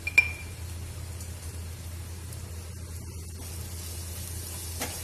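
Chopped onion and capsicum frying in a non-stick pan: a steady soft sizzling hiss over a low hum. A metal spoon gives one sharp clink against the pan about half a second in, and there is a small click near the end.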